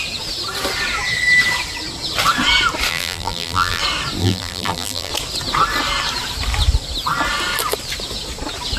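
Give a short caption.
Chickens clucking on and off, faint, with a few sharp clicks between the calls.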